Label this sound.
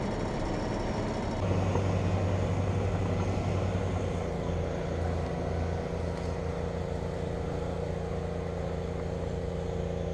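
truck engine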